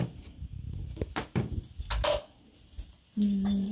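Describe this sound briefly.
Scattered clicks and knocks of small toys being handled and set down: a toy house, little bowls and a toy bed.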